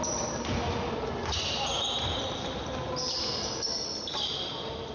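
Basketball shoes squeaking on a wooden gym floor, several short high squeaks from about one and a half seconds in, with the ball bouncing during play.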